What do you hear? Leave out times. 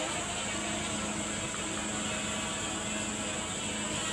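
DJI Mini 2 quadcopter drone hovering overhead, its propellers giving a steady whine whose pitch stays constant.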